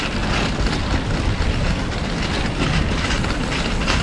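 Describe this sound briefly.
Bicycle riding along a street.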